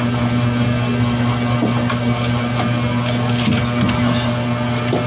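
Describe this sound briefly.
A steady low electrical hum, with about six sharp clicks and knocks from kitchen items being picked up and set down.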